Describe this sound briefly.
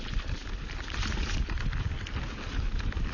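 Mountain bike riding fast down a rough dirt singletrack: wind rumbling on the camera microphone, with the tyres on the dirt and the bike rattling and clicking over bumps throughout.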